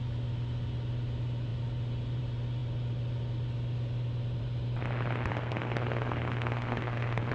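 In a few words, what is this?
radio static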